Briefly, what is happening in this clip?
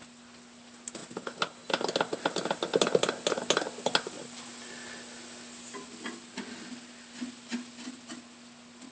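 Metal tools and parts being handled at a lathe: light clinks and rattles.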